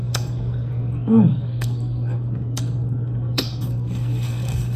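Close-up eating sounds of sushi being chewed and fingers licked: a few sharp wet mouth clicks, with a short falling 'mm' of enjoyment about a second in. A steady low hum runs underneath.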